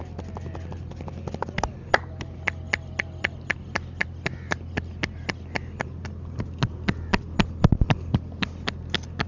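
Sharp percussive slaps of a masseur's hands striking a man's head in a head-massage tapping technique, about four a second, starting about one and a half seconds in. A faster, louder run of strikes comes near the end.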